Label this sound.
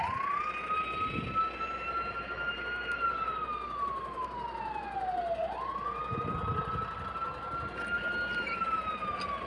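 siren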